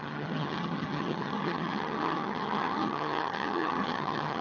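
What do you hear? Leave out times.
Twin-engine turboprop military transport on the runway.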